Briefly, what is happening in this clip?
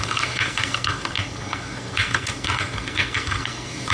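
Fast, continuous typing on a Royal Kludge RK61 60% mechanical keyboard: a rapid clatter of key presses.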